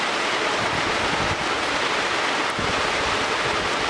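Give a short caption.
Zaseka, a smoked ground pork fat, sizzling steadily as it melts and fries in a black steel pan over a campfire, stirred with a wooden spoon.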